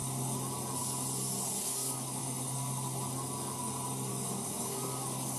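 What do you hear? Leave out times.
Mini milling machine with a DIY treadmill motor running its spindle steadily while a countersink cutter cuts into an aluminium plate.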